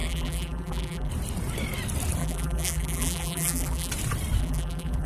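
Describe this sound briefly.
Outdoor seaside ambience: wind rumbling on the microphone and water lapping against the rocks, with short chirping bird calls recurring in small bursts.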